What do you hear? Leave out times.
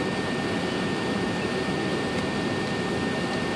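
Steady cabin noise inside an Airbus A380 taxiing, a low even rush of engines and air conditioning with a faint steady whine. A few brief high-pitched squeaks come through.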